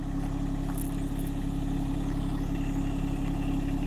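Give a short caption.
John Deere 1025R subcompact tractor's three-cylinder diesel engine running at a steady speed.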